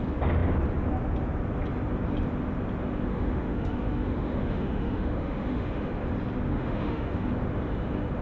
Berlin, Plänterwald, Spree - sunday soundscape
sunday afternoon industrial soundscape, sounds around the heating plant, from accross the river.
(tech note: SD702, audio technica BP4025)
Berlin, Germany, 15 January 2012